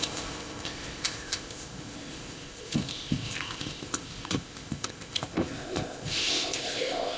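Scattered sharp clicks and light knocks, about a dozen of them, as a metal tool is worked along the edge of a smartphone's plastic back frame to free it. A soft hiss comes near the end.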